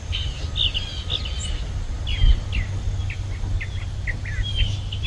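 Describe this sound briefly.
Birds chirping continuously, many short quick calls overlapping, over a low background rumble.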